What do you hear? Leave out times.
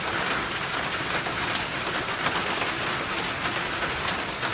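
Steady outdoor background hiss with a few faint, scattered bird calls.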